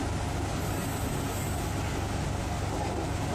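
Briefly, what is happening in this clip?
Steady rumble of passenger coaches' wheels running on rails as a train passes close alongside, heard from the open doorway of another coach.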